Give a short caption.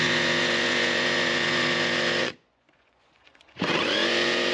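Cordless jigsaw cutting through a van's sheet-metal side panel in two long steady runs.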